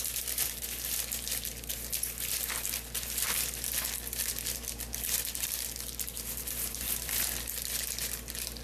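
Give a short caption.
Disposable plastic gloves and a plastic sheet crinkling in a dense, irregular crackle as gloved hands smear kimchi seasoning paste onto salted napa cabbage.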